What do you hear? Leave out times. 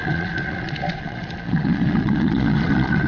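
Scuba breathing through a regulator, heard underwater.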